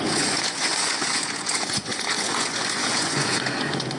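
Packaging being handled: plastic fish-shipping bags and wrapping crinkling and rustling in irregular crackles, with one sharper crackle about two seconds in.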